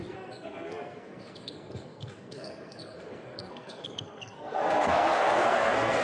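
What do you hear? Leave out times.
Basketball game sounds on a wooden court: a ball bouncing and sneakers squeaking.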